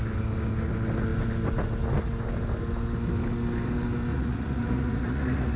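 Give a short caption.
Aprilia 50cc motorcycle engine running under way, a steady buzzing note with wind rushing over the microphone.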